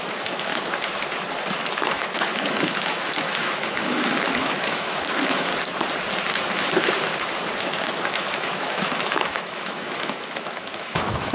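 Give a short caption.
Drops pattering irregularly onto the forest floor and branches in a wet, snow-dusted pine forest: scattered sharp ticks over a soft steady hiss.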